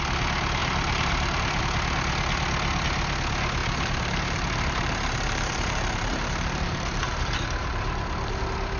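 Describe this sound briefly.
1963 Massey Ferguson 65 Multi-Power tractor's 3.3-litre four-cylinder diesel engine running steadily, with no change in pitch or level.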